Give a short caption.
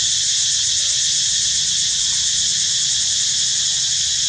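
A dense insect chorus chirrs steadily at a high pitch, with a low rumble underneath.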